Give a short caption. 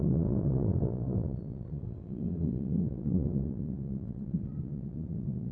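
Thunder.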